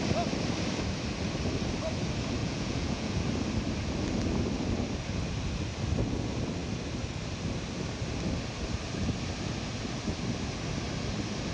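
Ocean surf washing in steadily, with wind buffeting the microphone in a loud low rumble.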